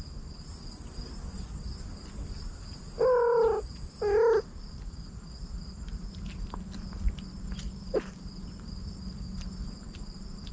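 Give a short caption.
Kittens mewing.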